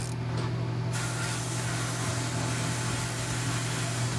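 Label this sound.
hiss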